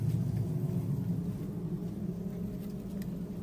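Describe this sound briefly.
Metal kitchenware clanking a few times while cooking.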